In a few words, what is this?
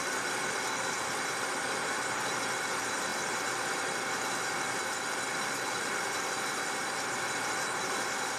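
metal lathe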